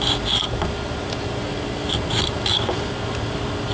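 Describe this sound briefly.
Mora draw knife shaving an oak handle block.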